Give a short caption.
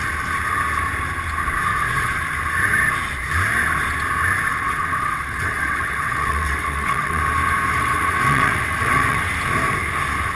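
Snowmobile engine running while riding over snow, with wind on the microphone.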